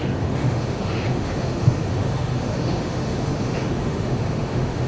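Small birds chirping, with a quick repeated trill around the middle, over a steady low hum and one sharp click about two seconds in.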